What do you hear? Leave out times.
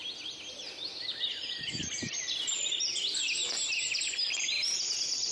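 Many forest birds chirping and calling over one another, with fast repeated trills mixed in. A few short knocks stand out now and then.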